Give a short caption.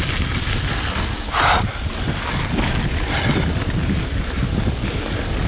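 Wind rushing over the camera microphone of a mountain bike descending a dirt trail, with the rumble of the tyres on the dirt and occasional sharp clicks and knocks from the bike.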